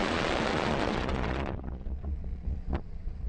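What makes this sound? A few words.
wind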